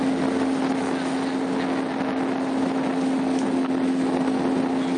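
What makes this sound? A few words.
boat engine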